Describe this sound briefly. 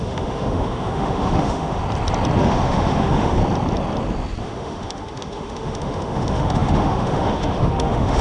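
Wind buffeting the camera microphone over the rumble of knobby mountain-bike tyres on a dry dirt trail during a fast descent, with a few sharp clacks from the bike over bumps.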